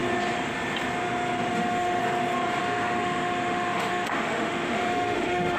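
Steady electrical hum with a faint held tone from the energised machine control panel, and a light click about a second in and a sharper click a little after four seconds in.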